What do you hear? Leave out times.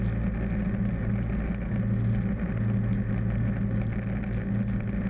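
John Deere D140 lawn tractor running steadily with its snowblower attachment throwing snow: a constant engine drone with a strong low hum and the rush of snow through the chute.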